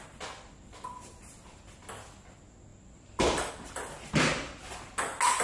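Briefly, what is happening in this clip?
Table tennis ball in play: sharp clicks of the ball striking the bats and bouncing on the table.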